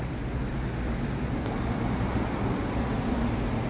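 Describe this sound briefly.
Steady city street traffic: a low rumble and hiss of passing cars.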